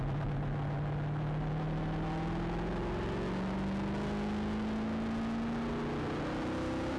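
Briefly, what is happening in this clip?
V8 supercar engine, heard loud from inside the cockpit under power.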